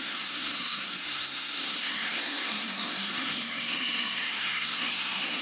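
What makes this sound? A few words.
angle grinder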